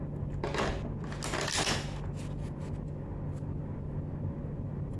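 Small hard-plastic dollhouse furniture pieces scraping and clicking as they are handled and swapped in a plastic tray: two short scraping rustles about a second in, then a few light clicks.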